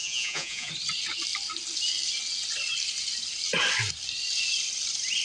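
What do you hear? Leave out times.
Birds chirping over a steady high hiss of insects, with scattered clicks and knocks throughout.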